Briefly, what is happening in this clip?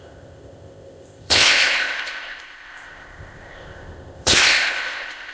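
Rossi RS22 semi-automatic .22 LR rifle firing CCI Mini-Mag 36-grain hollow-point rounds.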